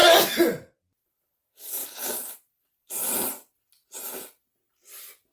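A man's loud, drawn-out vocal cry with falling pitch, then a run of four noisy slurps as he sucks up spicy cold noodles, each fainter than the last.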